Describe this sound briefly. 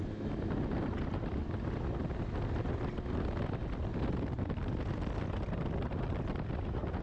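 Can-Am Ryker Rally's three-cylinder engine running on the move, with wind noise rushing over the microphone.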